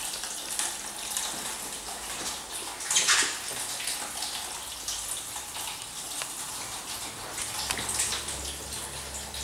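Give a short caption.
A 1960s Segulift two-speed traction elevator at work: a steady rushing hiss with a low hum in stretches, dotted with small clicks and a few louder knocks.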